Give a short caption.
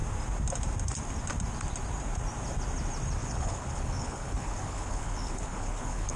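Wind rumbling on the microphone.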